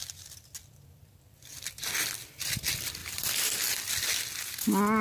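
Footsteps crunching and rustling through dry leaf litter, starting about two seconds in. Near the end, a low, wavering, drawn-out call lasting about a second rises over the crunching.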